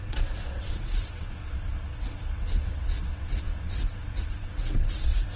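Stampin' Blends alcohol marker brushed across card stock in short light strokes, faint scratches about two a second. A couple of soft knocks near the end.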